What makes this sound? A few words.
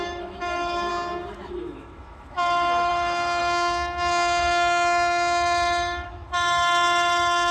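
train horn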